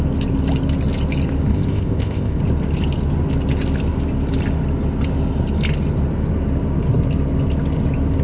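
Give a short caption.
Water dripping and splashing lightly beside a small wooden boat, with scattered small clicks. A steady low hum runs underneath throughout.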